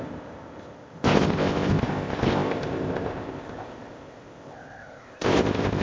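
Chiarappa Fireworks aerial shells bursting: a loud boom about a second in and another near the end. Each is followed by a long rumbling echo that dies away slowly.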